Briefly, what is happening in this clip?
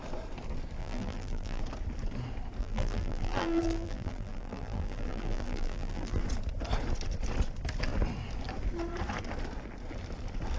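Cube Stereo full-suspension mountain bike riding fast down a dirt singletrack: heavy wind buffeting on the microphone over the tyres' rumble, with frequent clatters and knocks as the bike runs over roots and bumps, and a few brief squeaks.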